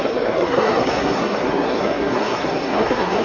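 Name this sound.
subway train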